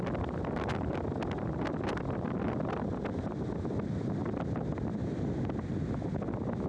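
Strong wind buffeting the microphone: a loud, continuous rumble with frequent crackles, over rough surf breaking on the beach.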